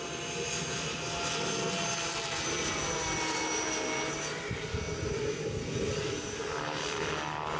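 Gaui Hurricane 425 RC helicopter flying overhead: the whine of its rotor and drive rises and falls in pitch as it passes and manoeuvres, loudest about two and a half seconds in.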